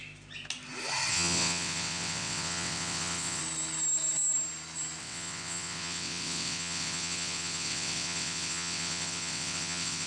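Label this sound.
drill bit grinder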